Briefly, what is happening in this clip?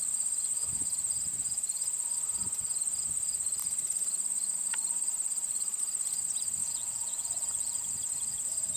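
Summer insect chorus: a steady, continuous high-pitched buzzing trill.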